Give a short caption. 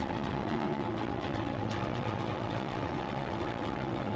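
Natural gas engine running steadily, driving an oil-well pumpjack: an even mechanical running sound with a thin steady high tone over it.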